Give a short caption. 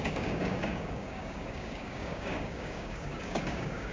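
Empty freight wagons of a long train rolling past close by: steel wheels clattering over the rail joints over a steady rumble.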